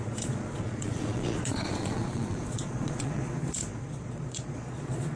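Rubber bands being stretched and snapped around a bundle of three wine corks, with fingers handling the corks: irregular small sharp clicks, the loudest about one and a half and three and a half seconds in, over a faint low hum.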